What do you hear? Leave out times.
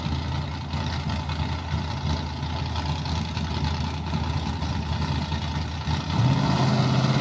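Two Camaro drag cars idling at the starting line with a steady low rumble.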